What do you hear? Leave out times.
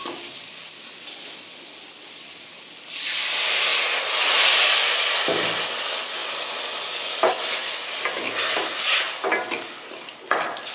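Spiced vegetables sizzling in a steel pot while being stirred with a spatula.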